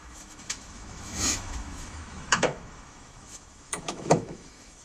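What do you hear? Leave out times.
A few faint, sharp clicks and knocks, about half a dozen, scattered irregularly.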